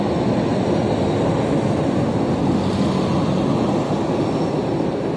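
Wind buffeting the microphone: a steady low rumbling noise with no distinct events.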